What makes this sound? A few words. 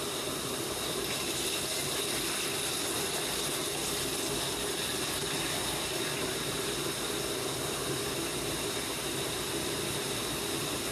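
pouring water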